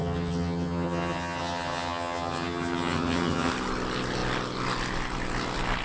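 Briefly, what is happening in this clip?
Cessna T207A Turbo Skywagon's turbocharged six-cylinder engine and propeller at takeoff power as the plane climbs out past.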